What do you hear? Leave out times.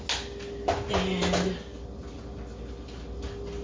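Kitchen handling noises at the stove.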